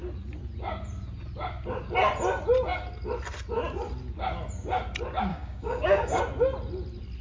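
A dog yipping and whining in short repeated bursts, over a steady low hum.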